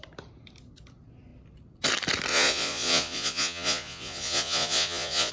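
Plastic Lego parts bag crinkling as it is handled and cut open with scissors, starting suddenly about two seconds in after a quiet stretch with a few faint clicks.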